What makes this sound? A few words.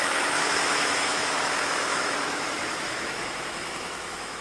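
engine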